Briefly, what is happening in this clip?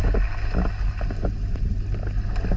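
Underwater sound picked up by a speargun-mounted camera: a steady low drone under constant irregular crackling and clicking.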